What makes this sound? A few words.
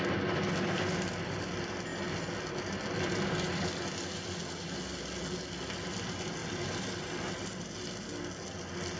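frying oil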